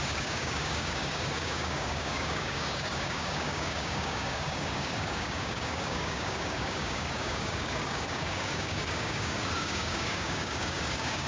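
Steady rush of water flowing over a shallow pebble-bed water feature.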